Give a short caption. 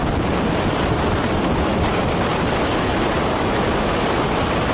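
Steady wind noise buffeting the microphone of a bike-mounted Sony HDR-AS300 action camera on a fast road-bike descent, with no pitched sound in it.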